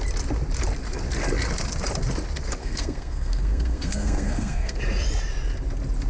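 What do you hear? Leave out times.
Off-road vehicle driving slowly over a rocky dirt trail: a steady low engine rumble with frequent knocks and rattles as the body and suspension jolt over rocks.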